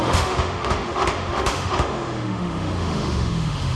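Audi RS6's twin-turbo V8 through a Milltek exhaust in dynamic mode, revved while parked: quick throttle blips with several sharp cracks in the first two seconds, then the revs falling steadily back toward idle.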